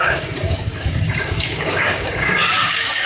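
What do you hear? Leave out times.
A single-shank hydraulic vibro ripper on an excavator shaking its tooth into soft rock, with a low rumble underneath. Broken rock and grit pour down the face in rushes.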